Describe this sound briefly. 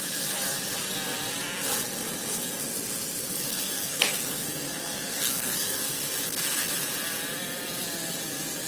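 A large fly buzzing in fits and starts as it struggles against a small spider, over a steady background hiss.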